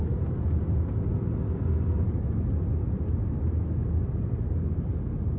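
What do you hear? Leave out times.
Steady low roar inside an Airbus A321 airliner's cabin.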